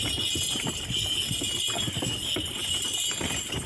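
Camel cart rolling along a sandy track: irregular knocks and rattles from the wooden cart and its chain traces, with a steady metallic jingling.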